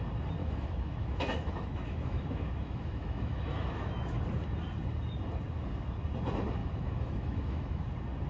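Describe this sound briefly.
JR East E721-series electric train running along the line, heard from inside the car: a steady low rumble of wheels and running gear.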